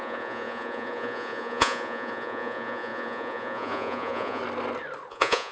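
Electric stand mixer running at a steady speed, its beater working thick cake batter in a glass bowl, with one sharp knock about two seconds in. The motor switches off about five seconds in, followed by a few clicks as the mixer head is tilted up.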